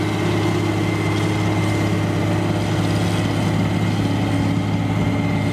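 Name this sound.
motor grader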